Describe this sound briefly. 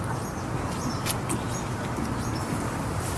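Light rustling and crackling of dry leaves and mulch as a cat walks through a garden bed.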